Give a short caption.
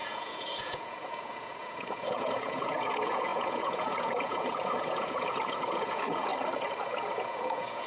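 Scuba diver breathing through a regulator underwater.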